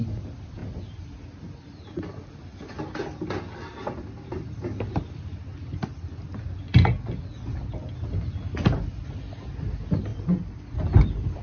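Scattered knocks and clinks of tableware and the hot pot's lid, three sharper knocks in the second half, over low murmuring voices.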